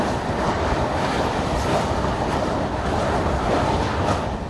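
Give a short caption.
Duranto Express passenger coach running at speed, heard through an open window.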